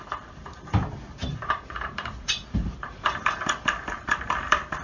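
Irregular small clicks and rattles of faucet mounting wing nuts being turned by hand onto the faucet shanks under a sink, snugged only lightly. The clatter gets busier about three seconds in.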